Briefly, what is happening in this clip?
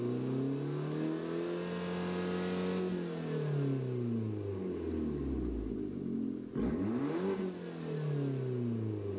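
2015 Fiat 500 Abarth's turbocharged 1.4-litre four-cylinder being revved while the car stands still: a run of quick throttle blips, each rising and dropping back.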